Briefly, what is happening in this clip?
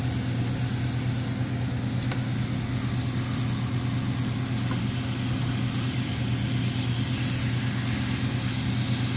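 Beef steaks sizzling in butter in a frying pan.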